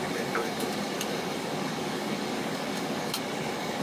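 Steady rushing noise inside the cockpit of an Airbus A320-family airliner on approach: airflow past the nose mixed with the hiss of the ventilation fans. One sharp click about three seconds in.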